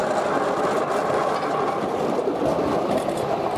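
A 7¼-inch gauge miniature train running along its track, heard from the passenger car just behind the locomotive: a steady running noise of wheels on rail and drive.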